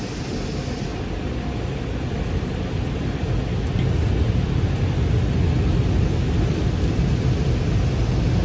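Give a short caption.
A car wash running.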